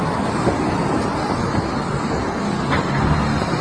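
City street traffic noise: a steady hum of car engines and tyres on the road.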